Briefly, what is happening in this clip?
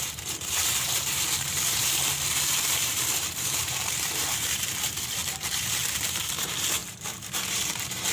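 Thin plastic sheet crinkling and rustling as hands wrap it around the engine's wiring and sensor connectors to keep water out before the engine is washed, with a few brief pauses.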